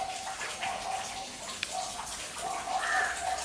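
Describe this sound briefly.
Domestic hens clucking in short, repeated low calls, with a few sharper two-note calls, over a steady hiss like running water.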